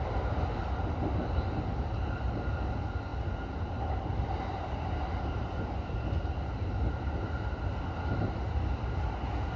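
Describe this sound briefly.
Running noise of a JR East E233 series electric train heard from the driver's cab at speed.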